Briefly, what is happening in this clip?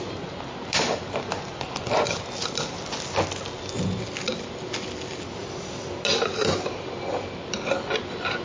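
Plastic cling film crinkling and tearing as it is peeled off a lidded soup pot.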